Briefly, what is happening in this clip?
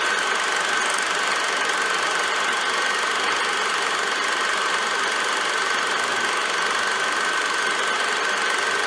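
Film projector running: a steady mechanical whirr with a constant high tone.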